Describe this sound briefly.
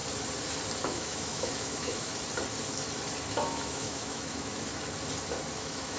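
Chopped onions frying in desi ghee in a stainless steel pot, sizzling steadily as a wooden spatula stirs them, with a few sharp knocks of the spatula against the pot.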